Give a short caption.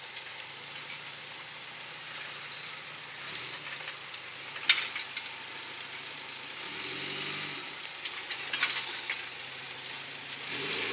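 Lifted Suzuki Samurai crawling over rocks.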